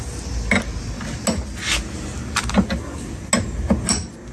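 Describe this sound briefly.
Irregular sharp metallic clicks and clinks, about eight in all, from a combination wrench working on chrome hydraulic fittings as they are tightened snug, over a low steady hum.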